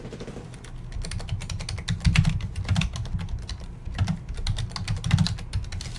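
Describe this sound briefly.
Typing on a computer keyboard: rapid runs of key clicks.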